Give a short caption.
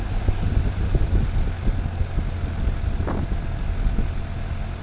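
Engine and road noise of an open-sided off-road vehicle driving along a rough narrow road: a steady low rumble with scattered knocks and rattles from bumps.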